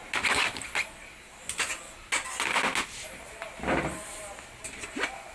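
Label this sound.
rice cooker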